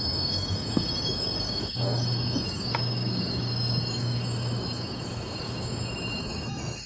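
Wind chimes ringing, high metallic tones struck again and again, with a low steady hum underneath from about two seconds in. The sound cuts off suddenly near the end.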